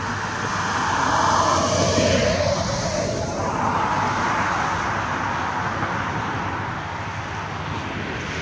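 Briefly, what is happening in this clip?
Passing road traffic.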